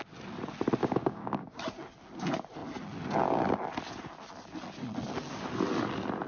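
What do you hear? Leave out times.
A sponge full of thick dish-soap lather squeezed and kneaded over and over in gloved hands.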